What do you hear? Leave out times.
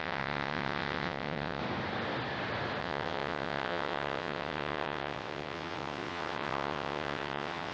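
Jet airliner engines running at taxi power.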